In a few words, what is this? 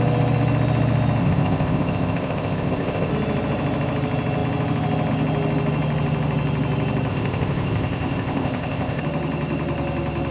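washing machine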